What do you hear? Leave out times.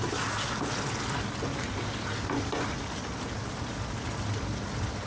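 Chicken gravy sizzling faintly in a pan, stirred with a wooden spatula that scrapes and knocks against the pan.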